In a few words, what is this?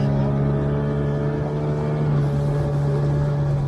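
boat motor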